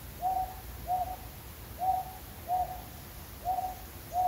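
A cuckoo, which the uploader calls a 'mountain cuckoo' (산뻐꾸기), calling faintly at night. It gives paired low hoots on nearly the same pitch, three pairs, repeated about every second and a half.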